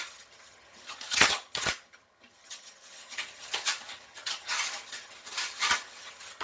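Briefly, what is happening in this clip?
Cardboard shipping mailer being torn open by hand: a string of sharp rips, snaps and rustles.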